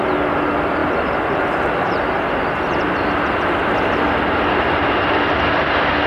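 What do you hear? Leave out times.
Boeing 767-300 jet airliner taking off, its twin turbofan engines at takeoff thrust. The engine noise builds as it rolls down the runway and lifts off.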